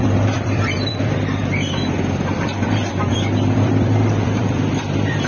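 A jeepney's engine running with a steady low hum, heard from inside the jeepney, over a background of street traffic noise.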